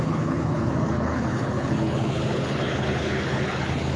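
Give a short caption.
Yamaha XTZ 150 motorcycle's single-cylinder four-stroke engine running at a steady pace while riding, over a steady rush of wind and road noise.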